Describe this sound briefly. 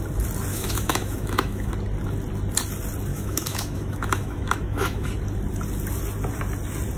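A person eating spicy braised crab pieces close to the microphone: scattered bites and crunches of shell with wet squishing, over a steady low hum.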